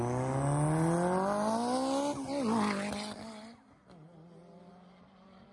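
A car accelerating hard through the gears. The engine's pitch climbs, breaks briefly at a shift near the start, climbs again, and shifts or lifts about two seconds in. It then fades as the car pulls away, leaving a quieter steady engine hum.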